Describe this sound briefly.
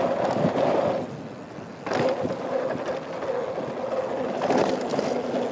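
2013 Norco Truax mountain bike riding fast down a dirt jump trail: tyres rolling and rattling over the ground, with several sharp knocks from impacts.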